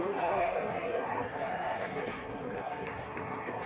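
Several voices shouting and calling over one another from onlookers at a rugby sevens match, a busy, overlapping hubbub with no single clear speaker.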